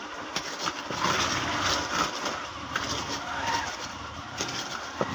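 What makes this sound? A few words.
concrete scraping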